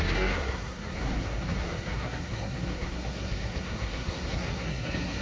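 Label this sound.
boat engine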